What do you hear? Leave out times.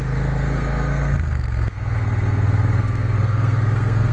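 Triumph Bonneville T120's parallel-twin engine running under way, heard from the bike itself.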